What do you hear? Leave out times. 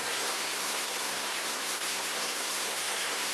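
A long hanging string of Chinese firecrackers going off in one continuous, dense, rapid crackle that starts abruptly and stays steady and loud throughout.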